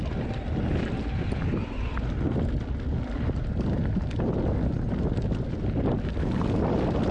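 Wind buffeting the microphone: a steady, loud low rumble with small clicks and rattles scattered through it.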